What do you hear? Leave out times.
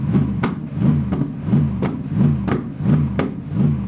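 Mercedes-AMG GT3 Evo race engine, a 6.2-litre naturally aspirated V8, warming up while heard close to its side-exit exhaust.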